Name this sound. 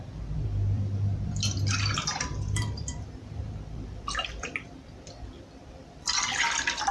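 pouring water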